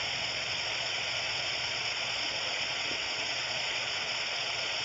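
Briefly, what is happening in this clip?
Steady hiss of background noise in the audio feed.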